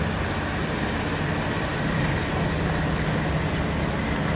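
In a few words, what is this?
ship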